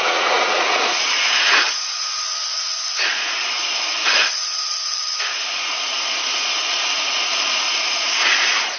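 Dyson V11 cordless stick vacuum running on auto mode, pulling air through a PVC pipe adapter into a suction gauge. It is a steady high-pitched whine with rushing air; the rushing part drops away twice for about a second. Near the end the motor shuts off and spins down.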